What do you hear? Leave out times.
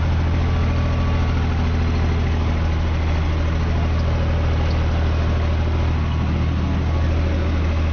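UTB 445 4x4 tractor's diesel engine running steadily at a constant speed, heard from inside the cab as a strong, even low drone, under load pulling a rotary tiller through garden soil.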